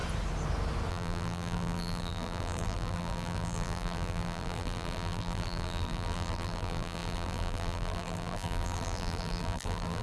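Steady road traffic rumble with a low hum, with a few short bird chirps over it and a single sharp click near the end.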